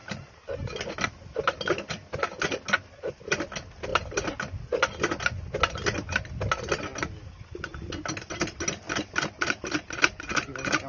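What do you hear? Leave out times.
Small diesel water-pump engine being turned over with its hand crank.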